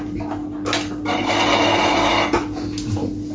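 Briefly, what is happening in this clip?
Noisy sucking and slurping of juice from a small drinks carton held to the mouth, in several spurts.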